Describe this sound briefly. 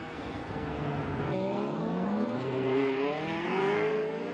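Supercar engines revving and accelerating hard in turn: a Porsche 911 GT3 RS flat-six, a Lamborghini Aventador SVJ V12 and a Ferrari 360 V8. Each pulls away with its pitch climbing and dropping back at the gear changes.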